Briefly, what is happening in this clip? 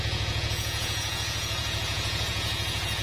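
Sawmill machinery running steadily with a low, even drone.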